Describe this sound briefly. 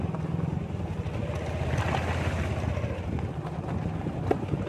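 Small motorcycle engine running steadily at low speed on a rough dirt track.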